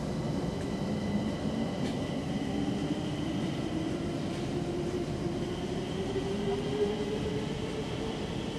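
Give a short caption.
Stockholm Metro C20 train running through a tunnel, heard from inside the car.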